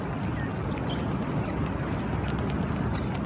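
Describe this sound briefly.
Steady rush of a stream flowing over rocks, with rain falling and many light raindrop ticks throughout.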